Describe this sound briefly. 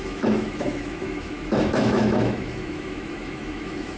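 Wooden spatula knocking against a steel cooking pot.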